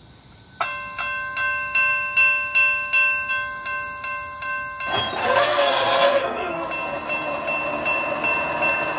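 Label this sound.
crossing bell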